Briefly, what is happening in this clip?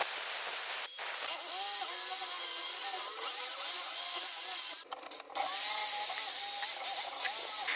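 Dremel-type rotary tool grinding away the tack welds that hold the restrictor cone in the exhaust header's inlet. Its whine wavers in pitch as the bit bites.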